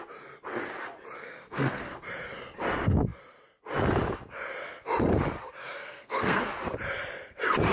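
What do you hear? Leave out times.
A man gasping and breathing hard in a string of irregular short, noisy breaths, some of them voiced, as a disgusted reaction to the taste of homemade slime.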